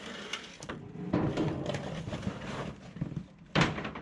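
Wooden pallet scraping and knocking on a concrete floor as it is pulled from under a tipped power-barrow skip, with one sharp, loud knock near the end.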